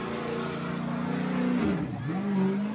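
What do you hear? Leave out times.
A Dodge Charger doing a burnout with its tyres spinning on pavement. The engine revs up and down over and over, over the hiss of the tyres.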